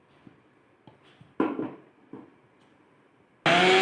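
Steel jar and lid of an electric mixer grinder knocking and clinking as it is closed and set on the base, with two louder knocks midway. Near the end the grinder motor starts suddenly and runs loud and steady with a whine.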